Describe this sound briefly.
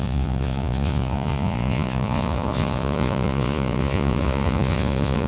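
Freight cars of a manifest train rolling past close by: a loud, steady rumble of steel wheels on the rails, with repeated clacks as the wheelsets pass.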